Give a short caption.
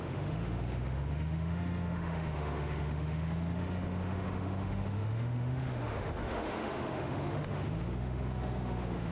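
Jeep Grand Cherokee WJ's engine working under load while crawling off-road.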